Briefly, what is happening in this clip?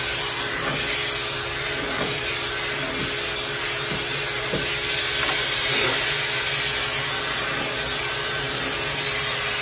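Electric grooming clipper fitted with a clipper-vac suction hose, running steadily while being worked through a Persian cat's long coat. There is a constant airy suction hiss over the clipper motor's hum.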